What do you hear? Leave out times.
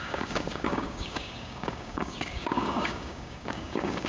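Tennis rally on a hard court.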